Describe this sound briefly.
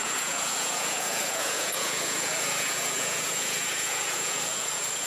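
Outdoor ambience.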